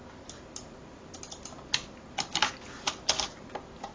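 Computer keyboard being typed on: about a dozen quiet, irregularly spaced keystrokes.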